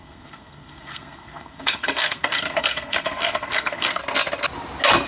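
13 mm socket spanner ratcheting as a nut is tightened on a compressor support-foot bolt: a quick run of metal clicks, about four a second, starting about one and a half seconds in. About four and a half seconds in comes a single loud metallic knock.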